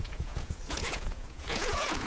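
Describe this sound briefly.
A zipper being pulled in several strokes of varying length.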